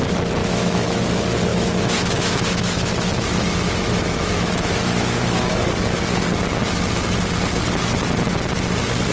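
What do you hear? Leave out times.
A steady, dense low drone: several held hum tones under an even rumbling hiss, with no change in level.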